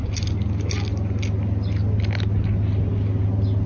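A calico cat crunching dry kibble from a metal dish, with about half a dozen sharp crunches in the first two and a half seconds, then stopping. A steady low hum runs underneath and is the loudest sound.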